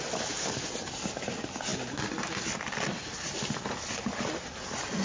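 Irregular rustling and small clicks of hands working under a vehicle's axle, twisting wire to tie up the suspension.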